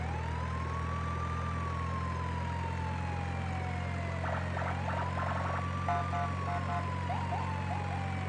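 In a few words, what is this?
siren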